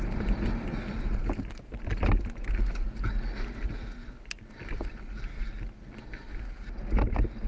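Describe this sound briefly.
Mountain bike descending a dirt trail: a steady rumble of tyres on loose dirt and wind buffeting the on-board camera's microphone, with several sharp knocks and rattles as the bike jolts over bumps.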